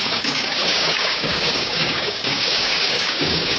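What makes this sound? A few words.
water splashing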